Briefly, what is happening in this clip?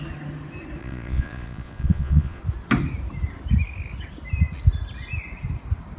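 Southern Class 377 Electrostar electric multiple unit moving away.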